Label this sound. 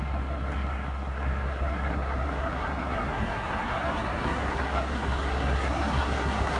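diesel engine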